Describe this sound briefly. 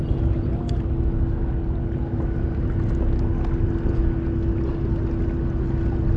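Wind rumbling on the microphone over a steady low drone that holds one pitch throughout.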